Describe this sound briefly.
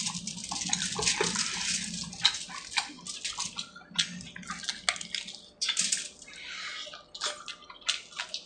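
Wet chewing and lip-smacking of a person eating chicken curry and puri with his fingers: an irregular run of short, sharp mouth clicks and smacks.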